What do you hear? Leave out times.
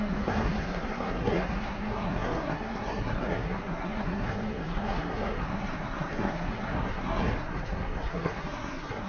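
JR 211 series electric train running: steady rolling noise of wheels on rail with the hum of its external-fan traction motors.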